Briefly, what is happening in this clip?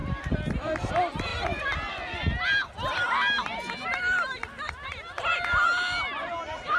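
Players and onlookers at a women's rugby league match shouting calls across the pitch during play, several high voices overlapping.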